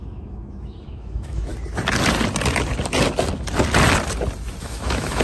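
Crinkling and rustling of a plastic tarp bag and the dry hay inside it as hay is grabbed out by hand. It comes in uneven bursts starting about two seconds in, loudest around four seconds in.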